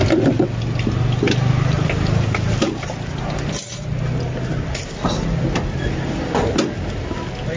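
Scattered metal clinks of cooking utensils against pans and dishes at a food cart, over the steady low hum of a motor vehicle engine. The hum drops out briefly just before four seconds in.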